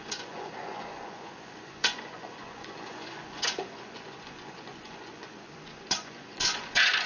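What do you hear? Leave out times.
Popcorn popping inside an electric popcorn popper with a clear plastic dome, over the machine's steady low noise.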